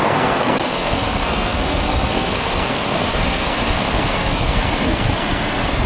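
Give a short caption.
Steady rushing of a waterfall and a mountain creek over rocks.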